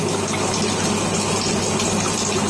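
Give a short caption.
Cookology CMDW2 tabletop dishwasher rinsing: water spraying against the dishes and the inside of the door with a faint, even hiss. A steady low hum from its pump runs underneath.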